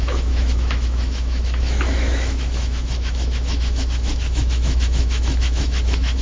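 A metal soft-tissue scraping tool is drawn over oiled skin on the lower back in quick, rhythmic strokes, making a fast, even scraping. This is instrument-assisted soft-tissue work, gua sha-style, on a tight knot in the back muscles.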